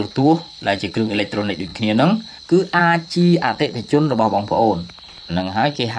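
A man speaking Khmer in continuous narration, with a faint steady high-pitched whine behind his voice.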